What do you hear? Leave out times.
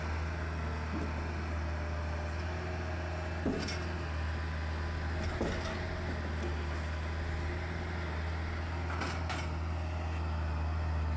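Bobcat 753 skid-steer loader's diesel engine running steadily, with a few sharp clanks and knocks.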